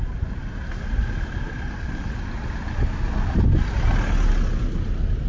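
Street ambience: a low steady rumble of vehicle traffic, with a single dull thump about three and a half seconds in.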